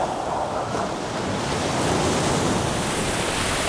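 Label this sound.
ocean waves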